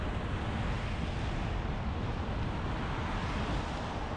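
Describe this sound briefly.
Car driving on a rain-wet road, heard from inside the cabin: a steady low rumble of the running car with the hiss of tyres on wet pavement. The hiss swells a few times along the way.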